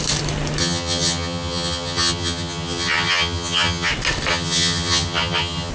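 Chopped garlic tipped from a small glass bowl into a nonstick frying pan, then a spatula stirring diced onion and garlic in the pan: a string of faint short scrapes and clicks.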